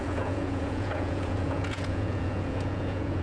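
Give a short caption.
Excavator demolition grapple crushing and breaking up wooden barn debris.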